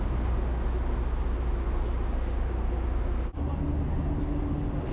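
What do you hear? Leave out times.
Metro train at an underground platform.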